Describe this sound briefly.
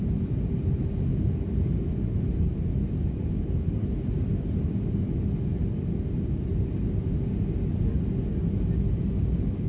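Airliner's jet engines running steadily while the plane taxis, heard from inside the cabin beside the engine: a constant low rumble with a steady hum.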